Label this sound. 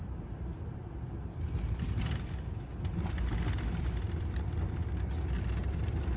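airplane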